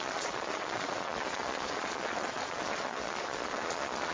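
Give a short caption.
Heavy rain falling steadily.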